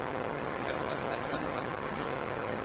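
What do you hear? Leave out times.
Tunnel car wash machinery running steadily, a constant wash of spraying water and motor noise.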